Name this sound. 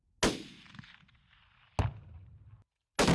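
explosion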